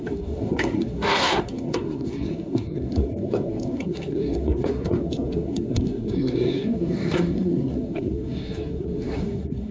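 Nitrile-gloved hands kneading a soft lump of clear silicone caulk worked with Dawn dish soap: rubbing and squeezing, with scattered small clicks and taps.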